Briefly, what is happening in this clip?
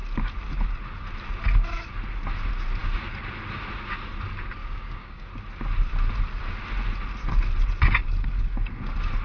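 Mountain bike riding a rough downhill trail: tyres rolling and skidding over dirt and rock with steady rattling, several sharp knocks as the bike hits rocks and wooden features, and a constant wind rumble on the microphone.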